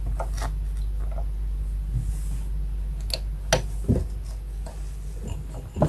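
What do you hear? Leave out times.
Vintage Jones M949 zigzag sewing machine running at low level with a steady low hum.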